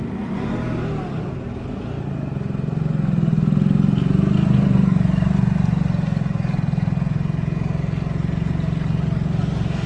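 Propane-fuelled Mitsubishi forklift's engine running close by, revving up about two and a half seconds in as it drives off, then holding a steady hum.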